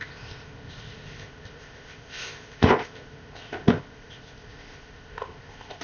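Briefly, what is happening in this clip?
Handling of cardboard trading-card boxes and a stack of cards: light rustles and clicks.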